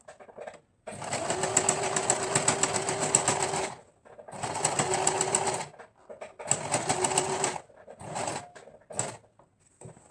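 Domestic sewing machine stitching a hem in three runs of a few seconds each, with short stops between them and two brief bursts near the end. Each run is a steady motor hum with a fast, even clatter of the needle.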